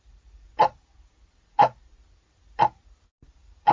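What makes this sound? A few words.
clock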